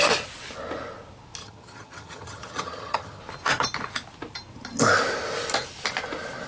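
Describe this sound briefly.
Small metal parts being handled and fitted on a vacuum cleaner motor, as the front clamp and its screw go into place.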